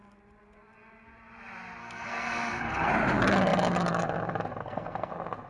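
Rally car coming up fast and passing at full speed, its engine note swelling to a peak about three and a half seconds in and then falling away, with a run of sharp cracks as it goes by.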